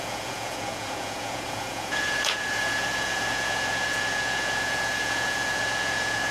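Steady background hiss with a low hum. A little over one and a half seconds in, a steady high-pitched whine starts and holds, and a single sharp click sounds just after it.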